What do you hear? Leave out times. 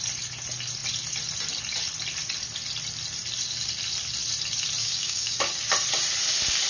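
Chopped garlic sizzling in hot cooking oil in a stainless steel pan.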